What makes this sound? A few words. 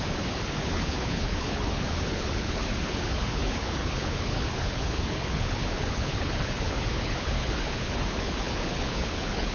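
rushing water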